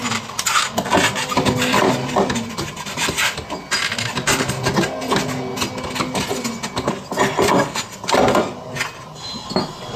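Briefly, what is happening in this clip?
Metal parts of a scooter's CVT clinking, scraping and knocking as the drive belt and rear clutch pulley are worked onto the shaft by hand.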